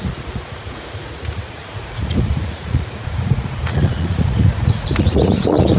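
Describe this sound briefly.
Wind blowing through trees and rustling leaves.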